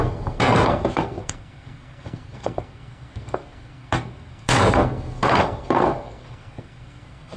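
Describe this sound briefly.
Hammer blows on a bearing driver rod, knocking a stuck, worn-out rear carrier hub bearing out of a Polaris Outlaw's aluminum hub housing. The blows come in bursts of rapid strikes with short pauses between.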